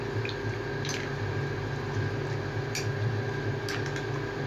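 A spoon stirring mutton chunks through a thick yogurt-and-spice marinade in a glass bowl: wet stirring sounds, with a few light clicks of the spoon against the glass, over a steady low hum.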